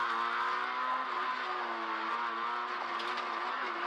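Fiat Seicento Kit Car rally engine heard from inside the cabin, pulling in second gear at fairly steady revs. The pitch rises slightly at first, dips briefly about a second in, then holds.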